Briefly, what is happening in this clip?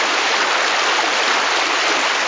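Shallow stream rushing over a pebble and rock bed: a steady, unbroken babble of moving water.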